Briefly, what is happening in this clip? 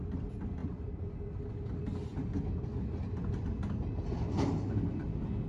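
Freight train rolling past.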